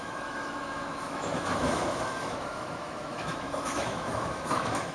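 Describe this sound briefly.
Peterbilt 320 garbage truck with a Wayne Curbtender automated side-loader working a recycling route.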